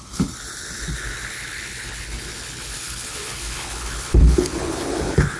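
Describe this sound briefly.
Cola poured from a plastic bottle into a glass over ice, splashing and fizzing steadily as the foam rises.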